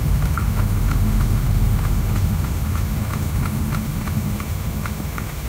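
Domestic cat chewing food from a stainless steel bowl: a faint, steady run of small clicks, a few a second.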